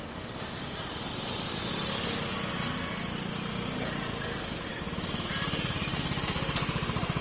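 Small motor scooter engine running steadily at riding pace, its fast even beat growing louder in the second half, under a continuous rush of road noise.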